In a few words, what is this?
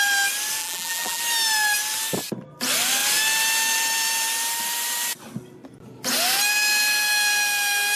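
drill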